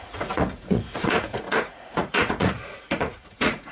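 A wooden pantry cabinet being handled as its door is refitted and a slide-out shelf is worked past it: a quick, uneven string of about nine sharp knocks and clicks.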